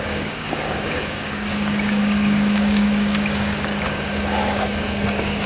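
Steady low engine hum of an aircraft passing over, swelling between about one and a half and three and a half seconds in.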